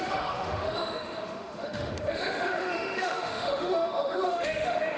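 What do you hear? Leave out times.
Sounds of a basketball game in a large gym: a basketball bouncing on the hardwood court, with indistinct voices of players and spectators calling out throughout.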